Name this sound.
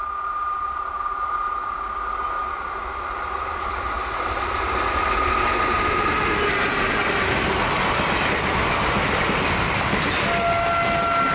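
train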